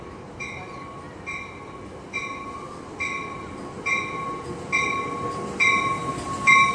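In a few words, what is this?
train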